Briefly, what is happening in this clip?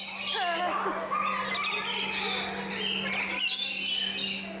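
Rainbow lorikeets squawking and chattering, many shrill calls overlapping, with people's voices underneath.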